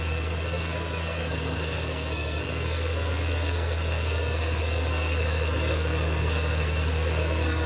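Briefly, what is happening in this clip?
Caterpillar D6R XL bulldozer's diesel engine running steadily under load.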